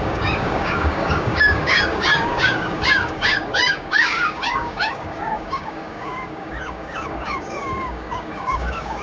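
Pomeranian puppies yipping, a quick run of short high cries about two or three a second, then fainter falling whimpers for the second half.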